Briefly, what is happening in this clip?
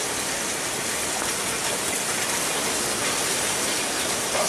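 A steady, even hiss with a faint crackle and a couple of soft clicks.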